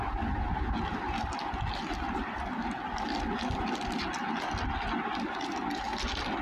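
Plastic courier mailer bag crinkling and rustling as it is handled and turned over, with a few dull handling knocks, over a steady background hum.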